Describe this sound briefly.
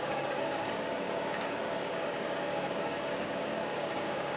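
Kubota MZ755 tractor's diesel engine running steadily under way, heard from inside the closed cab as an even, loud drone.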